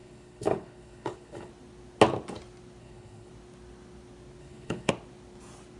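Hands handling rolls of washi tape on a paper planner page: a few short taps and clicks, the loudest about two seconds in, over a faint steady hum.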